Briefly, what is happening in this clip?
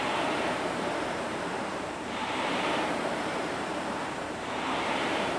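Several Concept2 indoor rowing machines in use, their air-resistance flywheel fans whooshing.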